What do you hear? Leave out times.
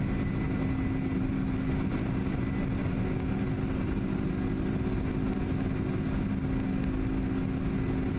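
Boeing 747-400 jet engines running steadily at low taxi thrust, heard inside the passenger cabin: a steady drone with a low hum and a faint high whine.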